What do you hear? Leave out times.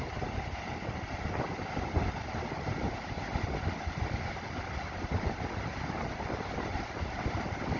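Ocean surf breaking steadily, with wind buffeting the microphone.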